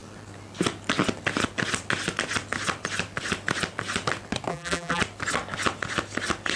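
A tarot deck being shuffled by hand: a quick run of card flicks, about five or six a second, starting about half a second in and stopping near the end.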